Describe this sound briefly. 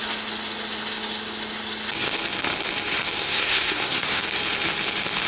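Stick (MMA) welding arc from a 2.6 mm LB52U electrode at about 60 amps, crackling and sizzling steadily as the weld is laid.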